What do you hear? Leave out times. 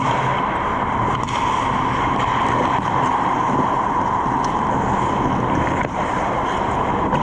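Steady, loud background noise of an indoor ice rink during hockey play, with a low hum under it and a few faint clicks of sticks and puck on the ice.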